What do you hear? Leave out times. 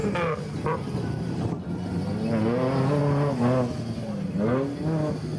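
Off-road 4x4 competition vehicle's engine revving hard, its pitch rising and falling again and again as it is driven through the dirt course.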